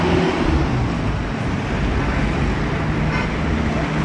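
Street traffic noise: a steady rumble of passing and running cars, with a low engine hum throughout.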